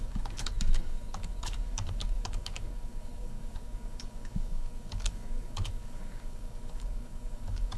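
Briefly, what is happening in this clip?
Typing on a computer keyboard: irregular runs of key clicks, over a steady low hum.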